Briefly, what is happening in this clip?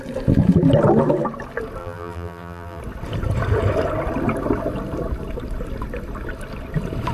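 Scuba breathing heard underwater.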